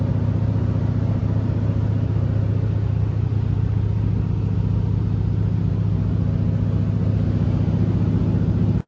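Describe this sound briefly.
A small propeller plane's engine and propeller droning loudly and steadily in cruise flight, heard from inside the cabin.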